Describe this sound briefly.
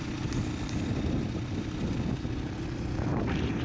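Motorcycle engine running steadily while riding, heard from the bike itself, with wind rushing over the microphone.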